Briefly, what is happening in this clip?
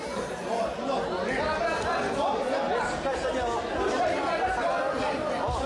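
Chatter of many overlapping voices in a large hall, with no one voice standing out, as spectators talk during a grappling match.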